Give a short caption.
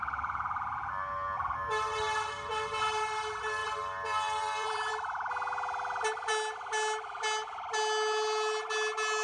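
Emergency sirens from an FDNY fire engine and ambulance responding, sounding steadily throughout.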